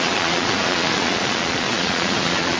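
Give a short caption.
Tropical cyclone wind and heavy rain: a loud, steady rushing noise as gusts tear through trees and rain pours down.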